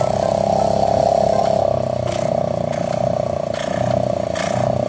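Small fishing-boat engine running steadily with a rapid mechanical clatter.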